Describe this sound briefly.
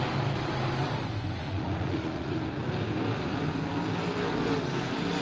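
A field of dirt late model race cars running their engines hard as the pack races around the dirt oval.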